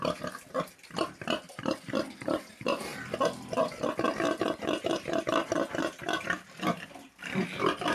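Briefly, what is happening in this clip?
Domestic pigs grunting.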